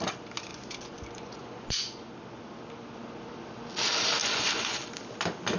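Wooden matches struck and lit: a sharp click about one and a half seconds in, then the hiss of the match heads flaring for over a second, followed by a couple of small ticks.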